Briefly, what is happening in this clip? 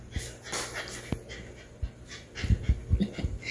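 A corgi tugging at a rubber chew toy: faint panting and snuffling, with scattered short clicks and scuffs of teeth on the toy.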